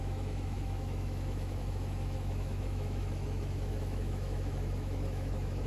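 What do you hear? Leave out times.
A motor running steadily at an even speed, a constant low drone with no change in pitch.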